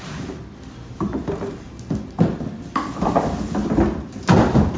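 A cardboard product box being dragged out of a cardboard shipping carton: rustling and scraping of cardboard on cardboard, with a string of short knocks and scrapes. The loudest comes about four and a half seconds in.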